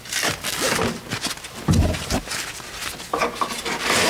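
Handling noise from a webbing battery strap being pulled over a battery and cinched in a wooden battery box: scattered light clicks and knocks, a dull thump about one and a half seconds in, and strap rustling near the end.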